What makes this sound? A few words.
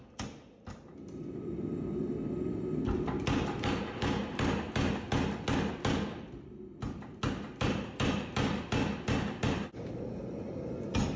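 power hammer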